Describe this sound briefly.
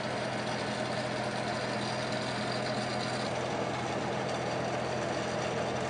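Fire tanker's engine running steadily.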